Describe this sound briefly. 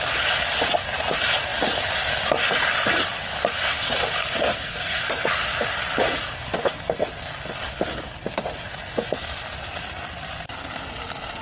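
Noodles and small shrimp stir-frying in a metal pot: a steady sizzle, with a wooden spatula scraping and knocking against the pot in scattered clicks.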